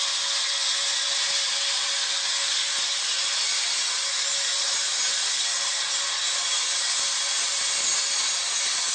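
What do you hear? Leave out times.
Sawmill band saw running and cutting through timber.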